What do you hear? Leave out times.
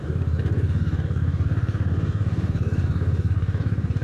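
Royal Enfield Bullet 350's single-cylinder engine running loud under way, with a steady, even pulsing exhaust beat.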